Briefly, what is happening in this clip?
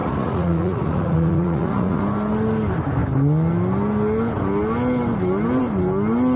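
Two-stroke snowmobile engine running under a rider's throttle.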